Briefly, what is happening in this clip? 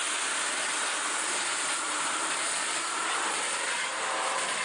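Freight train of tank cars rolling past at speed: a steady, loud rush of steel wheels on rail.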